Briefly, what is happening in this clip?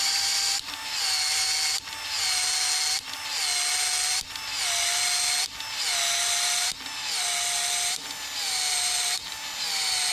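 Powered PEX-A expansion tool expanding a PEX pipe end inside its expansion ring.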